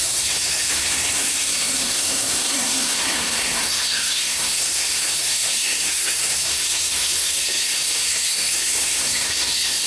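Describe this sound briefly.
Freight cars of a long, heavy train rolling past: a steady rumble and rattle of steel wheels on rail, with clickety-clack over the rail joints and a thin wheel squeal.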